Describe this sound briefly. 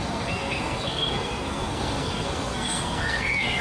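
Songbirds singing in short, repeated phrases over a steady background hiss of outdoor noise.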